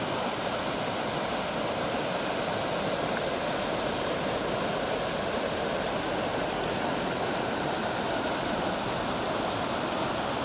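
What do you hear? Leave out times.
A shallow river rushing over rocky ledges and small rapids, a steady even rush of water.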